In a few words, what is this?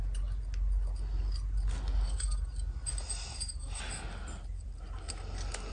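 piston ring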